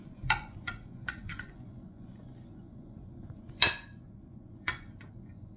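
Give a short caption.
A metal serving spoon clinking against a plate and a glass baking dish while food is served, about eight sharp separate clinks.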